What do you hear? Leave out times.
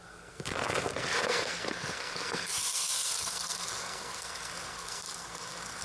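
Large plastic bag of dry rice crinkling and rustling as it is handled and tipped, with rice grains poured from it into a bowl.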